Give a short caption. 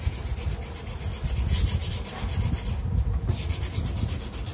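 Rapid back-and-forth hand rubbing on a ceiling fan's metal ring, scrubbing rust off it.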